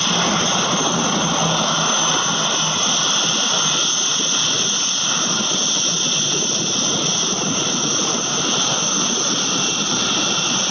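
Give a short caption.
Boeing 737-800's CFM56-7B turbofan engines running at taxi power.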